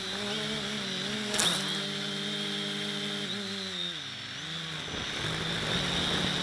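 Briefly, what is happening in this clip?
Neewer FPV quadcopter's motors and propellers buzzing with a high steady whine, the pitch dipping and rising again and again as the throttle changes. A few short bursts of rushing wind noise come through.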